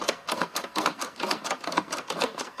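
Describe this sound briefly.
Plastic spinning lion-mane toy clicking rapidly as it is spun by hand.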